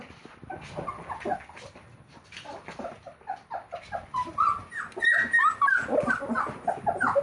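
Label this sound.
puppy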